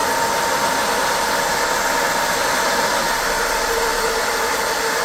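The cooling fan of a Longer 20 W diode laser module runs steadily under a metal fan cover, a constant rush of air with a steady whine in it. The cover restricts the fan's airflow, and the restriction can really be heard.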